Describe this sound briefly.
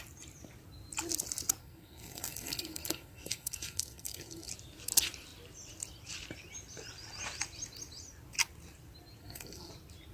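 Mostly quiet, with scattered faint crackles and rustles from a cast net being handled and picked over on dry ground. Faint bird chirps can be heard now and then.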